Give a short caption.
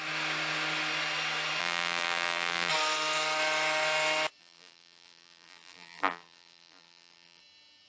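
Table-mounted router running with a steady high whine while a wooden bench leg is fed past the bit, the cutting noise swelling and easing as the wood is pushed through.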